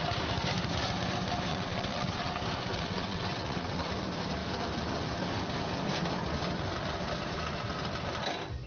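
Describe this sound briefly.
Coconut-husk grinder driven by a small engine, running steadily at full speed while shredding husk into coco fiber and coco peat.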